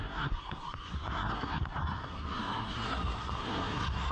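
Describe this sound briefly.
Seawater rushing and splashing close against the camera as a longboard rides through breaking whitewater, with a low rumble of wind and water buffeting the microphone.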